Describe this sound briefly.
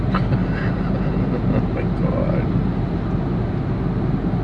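Car cabin road noise while driving at speed: a steady low rumble of engine and tyres.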